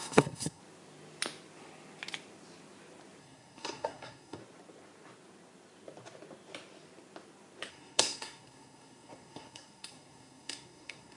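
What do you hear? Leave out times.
Paint marker scratching quickly back and forth on paper as it colours in a letter, in several spells separated by short pauses.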